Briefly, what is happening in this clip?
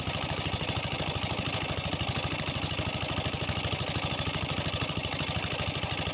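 Pump engine running steadily and evenly throughout, driving the high-pressure water jets that blast the tin-bearing sand loose, with water hissing from the nozzles.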